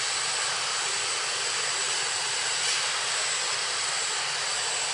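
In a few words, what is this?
ambience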